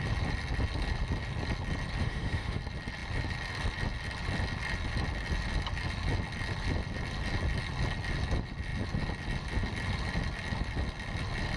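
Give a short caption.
Steady wind rush over a bike-mounted camera's microphone, with the low rumble of a track bike rolling at about 27 mph on wooden velodrome boards. A steady high hum runs under the noise.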